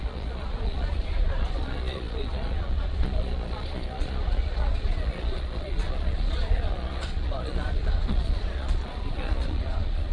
南寮漁港, Lüdao Township - In the cabin
In the cabin